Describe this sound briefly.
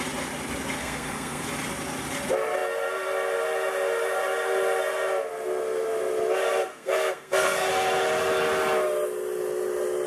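A steady mechanical hum.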